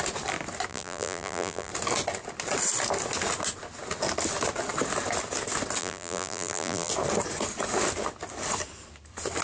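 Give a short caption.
Cardboard advent calendar being handled and a door opened: irregular crinkling, rustling and tearing of card and packaging.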